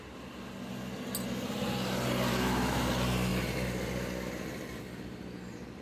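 A motor vehicle passing by: its engine hum grows louder, is loudest around the middle, then fades away. A short click comes about a second in.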